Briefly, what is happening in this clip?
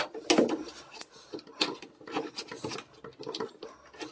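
Irregular light clicks, taps and scraping of plastic as a corrugated plastic washing-machine drain hose is twisted and pried off its spigot with a metal tool.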